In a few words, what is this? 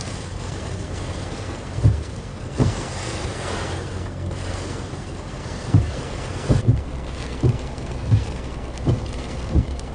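wind and rain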